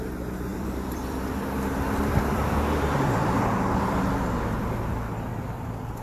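A motor vehicle passing on the street beside the sidewalk: tyre and engine noise swell to a peak a little past the middle, the engine's hum dropping in pitch as it goes by, then ease off. One sharp click sounds just before the peak.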